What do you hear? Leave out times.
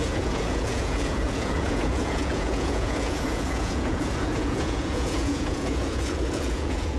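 A light-engine consist of diesel locomotives passing and moving away: the engines rumble and the steel wheels click over rail joints. The sound stays loud and steady.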